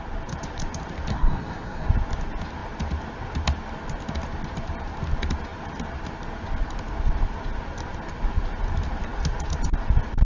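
Typing on a computer keyboard: irregular key clicks and dull thumps over a steady background hum.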